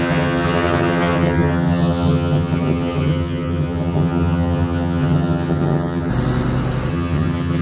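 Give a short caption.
A Ferris commercial lawn mower engine and a gas string trimmer running together: a steady engine drone with the trimmer's high whine over it.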